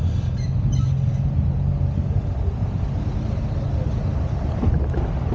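A car driving along a road, with a steady low rumble of engine and tyres. A few light ticks come near the end.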